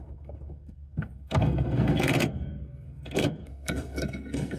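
Metal tools and parts clattering and scraping against each other for about a second, starting about one and a half seconds in, with a faint ringing after it and one sharp clank about three and a half seconds in.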